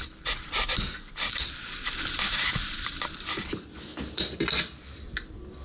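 Sharp metal clicks and knocks with a scraping rub in the middle as a Peugeot 205 GTI piston and connecting rod are joined against a bench vise: a frozen gudgeon pin is slipped into the heated small end of the rod, a shrink fit with no clips.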